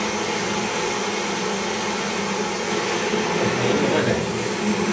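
Handheld butane gas torch on a canister burning with a steady hiss as it heats a small traditional pressure popcorn machine. It is shut off suddenly about four and a half seconds in.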